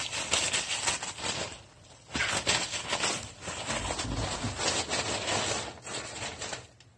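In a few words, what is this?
tissue paper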